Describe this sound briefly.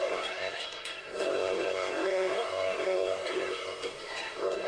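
Ex-Chicago & North Western 4-6-0 steam locomotive No. 1385 sounds its whistle in three long blasts, each longer than the last.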